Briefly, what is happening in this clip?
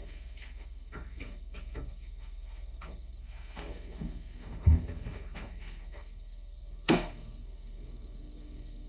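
A few sharp knocks and clunks.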